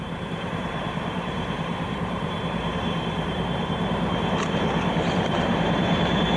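Two-stroke V12 diesel engines of ST44 (M62-type) locomotives running under load with a rapid rhythmic beat and a steady high whine, growing steadily louder as the train approaches.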